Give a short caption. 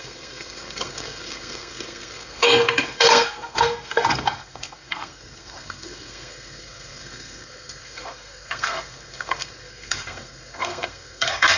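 Metal spoon clattering and scraping against the pressure cooker and pan as pieces of boiled mutton are lifted across and stirred.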